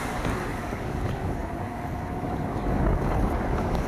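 Wind buffeting the microphone of a moving e-bike, with steady rolling noise underneath and a faint steady whine that fades out about three seconds in; the wind grows slightly louder near the end.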